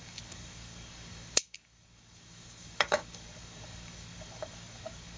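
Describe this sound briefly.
A Lucerne two-speed locking power-tool trigger switch clicking as it is worked by hand.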